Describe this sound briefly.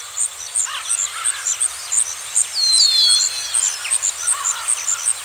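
Nature ambience of birds and insects: a fast, steady, high-pitched insect trill runs throughout.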